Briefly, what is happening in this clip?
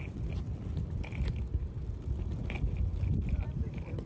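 Wheels of a rolling suitcase rumbling steadily over a concrete path, with a few sharp clicks along the way.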